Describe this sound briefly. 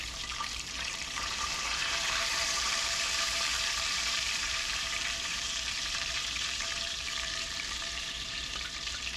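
Chicken pieces frying in shortening in a cast iron skillet.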